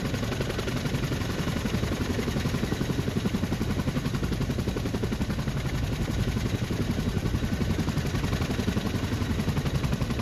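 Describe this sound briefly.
CH-47 Chinook tandem-rotor helicopter running on the ground with both rotors turning: a loud, steady, rapid chop of the blades.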